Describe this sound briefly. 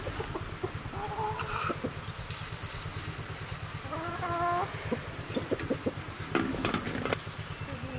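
Chickens clucking now and then, with scattered light clicks and knocks.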